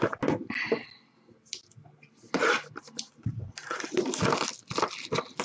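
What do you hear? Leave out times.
Hands tearing and opening a sealed cardboard trading-card box, with crinkling, tearing and crackling of the wrapping and cardboard.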